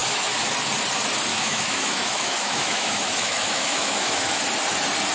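High-pressure water jet hissing from the spray lance of an electric hot water pressure washer. It starts abruptly as the trigger opens, runs loud and steady, and drops somewhat in level near the end.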